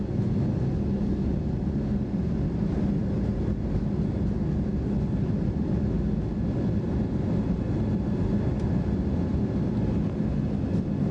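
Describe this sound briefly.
Steady cabin noise inside an Airbus A320neo taxiing: its Pratt & Whitney geared turbofan engines run at low thrust with a constant low hum, over a rumble from the airframe and wheels.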